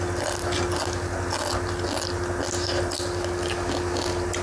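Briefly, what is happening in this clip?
Close-miked eating: crunching and chewing a crispy fried cracker, with wet chewing and slurping of glass noodles and spoon sounds, a string of sharp crunchy clicks over a steady low hum.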